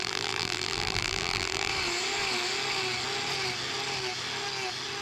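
Angle grinder cutting into the overgrown horn of a cow's claw during hoof trimming. Its motor whine rises and falls in pitch nearly twice a second as the disc is swept across the hoof under load.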